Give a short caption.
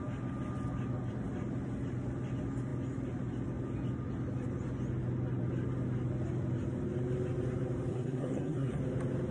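Diesel engines of a large party fishing boat passing through the inlet: a steady low hum with a few held tones above it, growing gradually louder as the boat approaches.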